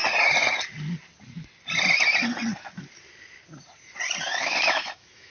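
Small electric RC monster truck revving in three bursts of about a second each: its motor whines, rising in pitch in the last burst, and its tyres spin on gravel. Between the bursts, a pug snorts and grunts in short low puffs several times a second.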